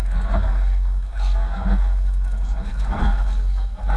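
Boat's outboard motor running steadily at slow trolling speed, a continuous low hum heard from aboard the aluminium boat.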